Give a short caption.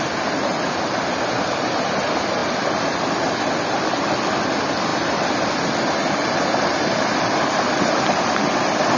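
Stream water rushing and tumbling over rock slabs in a small cascade.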